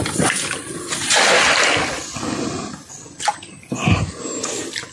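Water splashing, loudest in one wash lasting about a second, with a few sharp knocks scattered through.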